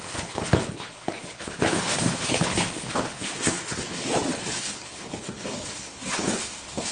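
A small terrier digging and chewing at a fabric dog bed: the cushion's cover rustles and scrapes in quick, irregular bursts, with a few sharper thumps.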